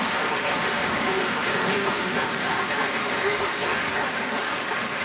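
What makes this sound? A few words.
applause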